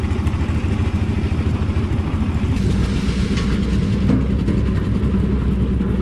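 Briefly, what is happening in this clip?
A concrete mixer's engine running steadily, driving the drum, with a continuous low rumble and rattle.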